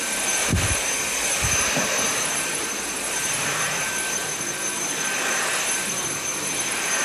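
Cordless stick vacuum cleaner running over a hard floor with a steady high whine, picking up spilled diamond-painting drills. A sharp knock comes about half a second in and a smaller one a second later. Near the end the motor is switched off and winds down, its whine falling in pitch as it fades.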